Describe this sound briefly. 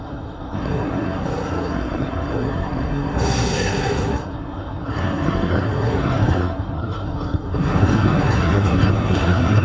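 Prague trams, Škoda 15T and Tatra T3 cars, rumbling along street rails as they pass, with steel wheels running on the track.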